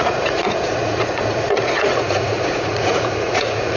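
A few sharp clicks and taps as a drilled plastic cutting-board plate and the stacked metal electrode plates of an HHO cell are handled in a plastic box, over a steady low hum.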